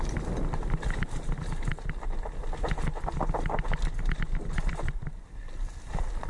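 RadRover fat-tire e-bike rattling and clattering over a rough dirt trail, a dense run of clicks and knocks from the bike and tyres that eases briefly about five and a half seconds in, over a steady low rumble of wind on the microphone.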